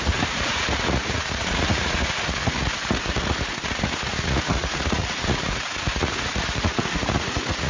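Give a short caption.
Many long strings of red Chinese firecrackers exploding at once: a loud, dense, unbroken crackle of rapid bangs.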